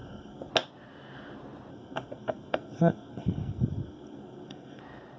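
An Intel Core i7-7700K processor being set by hand into the machined metal seat of a Rockit 99 delid tool. There is one sharp click about half a second in, then a few lighter clicks and taps about one and a half to two and a half seconds in, with soft handling noise.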